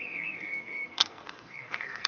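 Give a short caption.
A songbird singing short warbling phrases.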